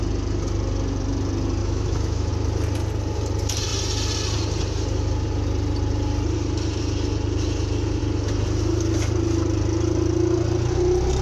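Fendt tractor's engine running steadily under load while pulling a harrow, heard from inside the cab, with a whining tone that rises a little near the end as the engine note steps up. A brief hiss about three and a half seconds in.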